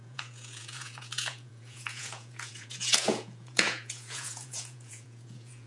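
Scissors snipping a piece of PET tape off the roll, and the thin plastic tape crinkling as it is handled and pressed onto the paper planner page, in a string of short crisp bursts.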